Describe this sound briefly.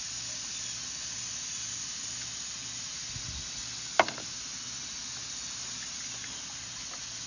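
Compressed-air siphon-cup paint spray gun hissing steadily while spraying.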